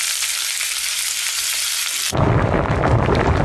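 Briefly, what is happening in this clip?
Chicken thighs sizzling in a frying pan, a steady high hiss.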